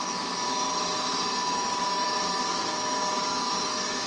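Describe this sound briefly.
Goodman furnace's draft inducer motor running, a steady whine with no change in speed.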